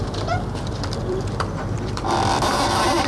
Epicerie du Platane, Niévroz, France - Place ambience, 11am.
cars, bells, door slamming.
Tech Note : Sony PCM-M10 internal microphones.